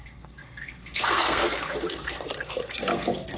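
Water pouring and splashing in a Gold Cube sluice's recirculating tank, starting suddenly about half a second in and slowly tapering off.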